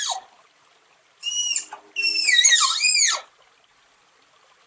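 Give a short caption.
Tapir calling: a series of shrill whistles that each slide steeply down in pitch, coming singly and in quick overlapping clusters with short silent gaps between.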